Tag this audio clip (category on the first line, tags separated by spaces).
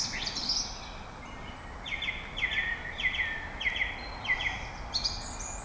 Soundscapes > Nature
phenological-recording raspberry-pi alice-holt-forest data-to-sound artistic-intervention field-recording Dendrophone natural-soundscape weather-data nature modified-soundscape soundscape sound-installation